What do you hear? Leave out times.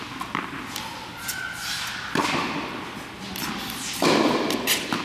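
A tennis rally: racket strings striking the ball, with the ball bouncing on a hard court in between. One of the rackets is an Angell TC95 strung with polyester.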